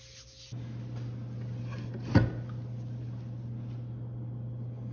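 Steady low hum of workshop room tone, starting under a second in, with a sharp knock about two and a half seconds in and a lighter knock near the end.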